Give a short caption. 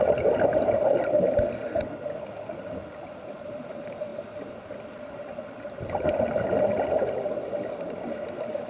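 Scuba regulator breathing heard underwater.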